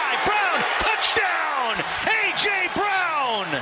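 Excited TV play-by-play commentary: a man's voice calling a touchdown run, its pitch swooping up and down rapidly.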